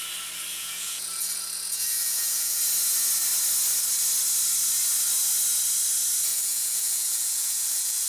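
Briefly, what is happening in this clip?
Marble being worked with power tools: a loud, high grinding noise that changes abruptly several times.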